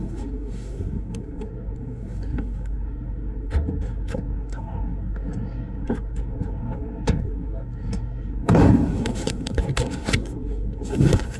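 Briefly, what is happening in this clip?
Scattered clicks, taps and knocks from hands working with small parts and tools, over a steady low hum.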